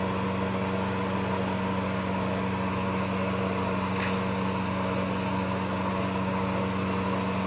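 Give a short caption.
A steady hum from a motor or electrical appliance, holding the same pitch throughout, with a few faint rustles and ticks of paper pages being turned.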